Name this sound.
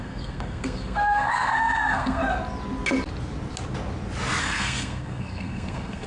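rooster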